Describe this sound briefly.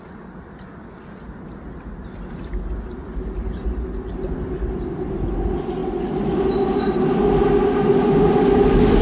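A train passing by.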